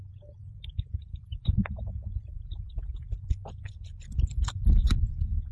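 Hamster chewing a grape: short clicks and crackles that grow denser and louder from about half a second in, with a loud knock about four and a half seconds in, over a steady low hum.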